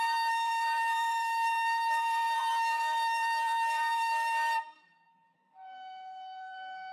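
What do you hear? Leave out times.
Diesel locomotive engine idling.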